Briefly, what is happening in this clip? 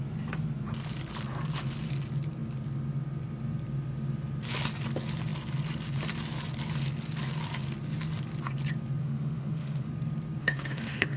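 A metal spoon clinks against a ceramic cup several times while a rice ball is rolled in flour, with rustling of gloved hands and breadcrumbs as it is coated. A steady low hum runs underneath.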